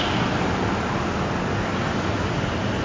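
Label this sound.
ambient noise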